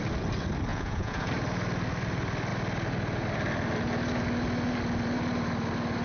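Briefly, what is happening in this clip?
Go-kart's Briggs & Stratton engine running close up while the kart is driven, its pitch climbing and dropping several times as it speeds up and slows, over a constant noisy rush.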